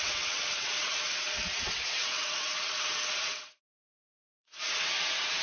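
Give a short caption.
Angle grinder with a sanding disc running steadily against wood, its motor whine under the continuous grinding of the disc on the grain as a wooden block is shaped.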